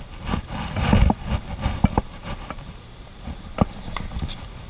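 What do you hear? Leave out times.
Butcher's knife clicking and knocking against a plastic cutting board as fat is trimmed from beef New York strip steaks.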